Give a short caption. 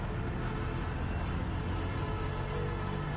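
Tuk-tuk's small engine running steadily, with tyre and traffic noise, heard from inside its open-sided cabin while it drives.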